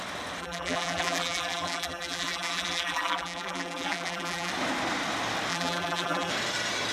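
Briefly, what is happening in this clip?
Tractor engine running while a Tresac SP 07 rosehip harvester clatters steadily, its picking mechanism stripping hips from the bushes.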